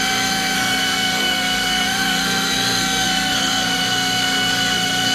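Half-inch pneumatic drill running with a steady whine as it bores through an aluminum block. The Fortress 5-gallon air compressor's pump runs underneath as a steady low hum.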